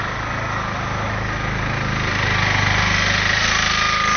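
A vehicle engine running with a steady, rapid pulse, getting louder about two and a half seconds in.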